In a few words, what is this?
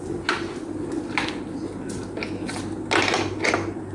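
toy truck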